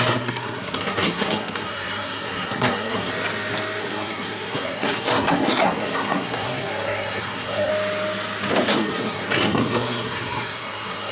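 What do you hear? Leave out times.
Small electric motors and plastic gears of a toy excavator whirring steadily as the arm and bucket move, with a held whine that stops and starts.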